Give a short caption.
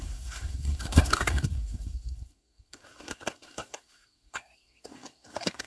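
Burned debris being cleared.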